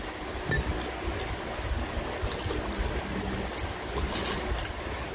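Close-up eating sounds: fingers picking fried tilapia and rice off a plate, then mouth-eating by hand, with wet chewing and lip smacks as small scattered clicks. One sharper click comes about half a second in.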